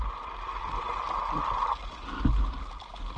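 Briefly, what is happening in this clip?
Underwater sound of a scuba diver's breathing through the regulator.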